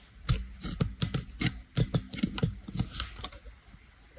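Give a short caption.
A run of irregular small clicks and knocks.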